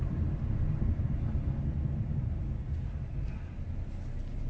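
Steady low rumble of a car driving slowly in city traffic, heard from inside the car.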